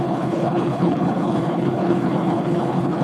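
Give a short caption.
Airliner cabin noise in flight: the steady drone of the engines and rushing air, heard from a window seat inside the cabin, heaviest in a low hum.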